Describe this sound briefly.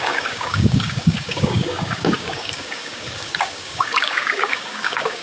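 Canoe paddle strokes on calm water.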